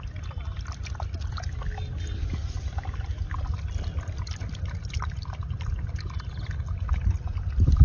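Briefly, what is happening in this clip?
Rain runoff trickling over a muddy lip into a small pool, with small splashes as a hand reaches into the water.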